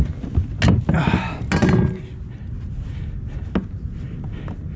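Knocks and thuds from a plastic fish-measuring board being handled against a kayak, three strong ones with rustling in the first two seconds, then only a few light clicks.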